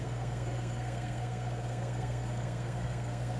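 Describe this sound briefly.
50 W CO2 laser engraver running its job with its cooling and exhaust equipment on: a steady low electrical hum with a few faint steady higher tones.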